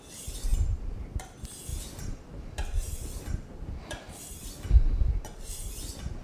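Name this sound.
whetstone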